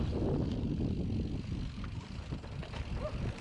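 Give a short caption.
Wind buffeting the action camera's microphone on a fast mountain bike descent, with the tyres rolling over a packed dirt trail.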